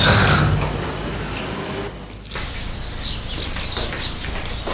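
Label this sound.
door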